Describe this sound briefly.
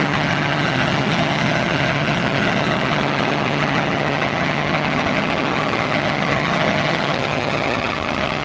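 Ford 515 industrial tractor's engine running as the tractor is driven.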